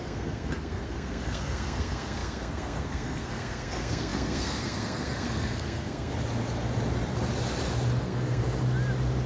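Sea waves washing and splashing against a breakwater of concrete blocks, with surges of splash about four seconds in and again near the end. Wind buffets the microphone throughout, and the low wind rumble grows stronger in the second half.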